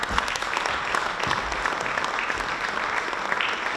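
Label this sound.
audience applause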